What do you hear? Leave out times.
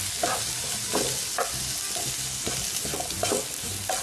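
Spatula stirring and tossing boiled Chinese potatoes (innala) and leeks in a non-stick frying pan.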